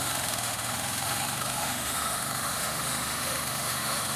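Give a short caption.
Small engine of a walk-behind power weeder with a ridger attachment, running steadily under load as it pulls through the soil.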